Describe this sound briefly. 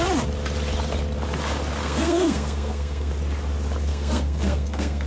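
Zippers on canvas tent wall panels being pulled along in several separate strokes, about four louder zips with smaller tugs between, over a steady low hum.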